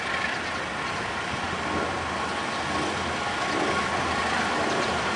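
Diesel-electric locomotive approaching at speed, its engine running steadily and growing gradually louder as it draws near.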